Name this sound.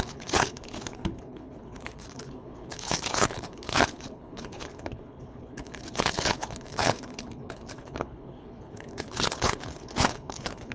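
card pack wrapper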